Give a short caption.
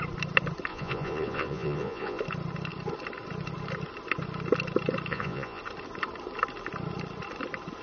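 Underwater ambience: a low rumble that comes and goes in short bursts, with scattered clicks and crackles.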